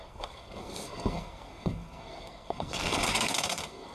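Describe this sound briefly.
Scattered clicks and knocks.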